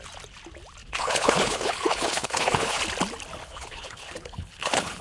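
Water splashing and sloshing as a smallmouth bass is scooped into a landing net and lifted from the water. It is loud and dense, starting about half a second in and lasting a few seconds, with another brief splash near the end.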